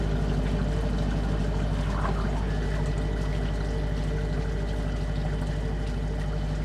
Svalbard, Svalbard and Jan Mayen - the carbon storage
The University of Longyearbyen have a co2 storage project which was under testing one day that I passed by.
Longyearbyen, Svalbard and Jan Mayen, 29 September 2011